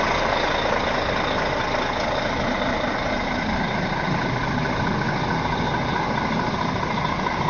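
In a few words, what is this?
truck engine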